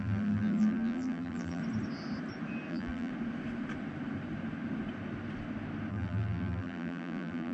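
A steady low engine-like hum over constant outdoor wind and water noise; the hum stops about six and a half seconds in. A few short, high chirps sound between about a half and two seconds in.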